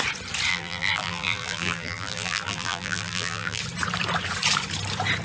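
Water splashing and sloshing in a plastic tub as a French bulldog sits and shifts in it, sending water over the rim onto concrete.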